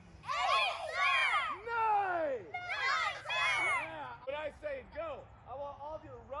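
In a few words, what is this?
children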